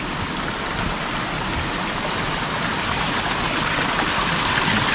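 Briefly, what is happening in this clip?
Running water from a stream.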